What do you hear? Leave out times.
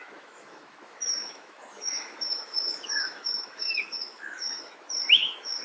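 Birds chirping.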